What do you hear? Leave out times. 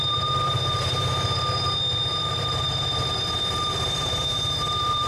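Two Norfolk Southern SD70ACU diesel-electric helper locomotives, with EMD 16-cylinder two-stroke diesels, working hard under load as they pass slowly on the grade. A steady low engine rumble with a steady high whine over it.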